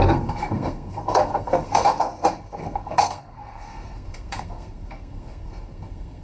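A cluster of sharp metallic clanks and knocks for about four seconds, then a steady low rumble of a train running on the line.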